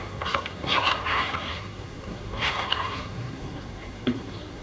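Eating sounds: a person eating melted ice cream, with short mouth noises in two spells and a single small click a little past four seconds in.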